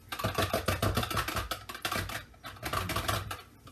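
Metal utensil stirring and scraping thick soap batter in a plastic cup: a rapid run of clicks and knocks against the cup, with a brief lull about two and a half seconds in and another near the end.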